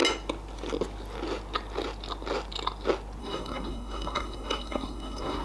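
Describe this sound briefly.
Close-up chewing of a Raffaello coconut-almond candy, its wafer shell crunching.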